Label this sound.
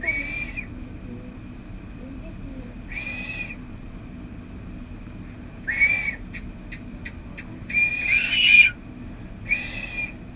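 myna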